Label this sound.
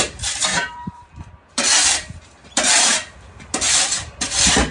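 shovel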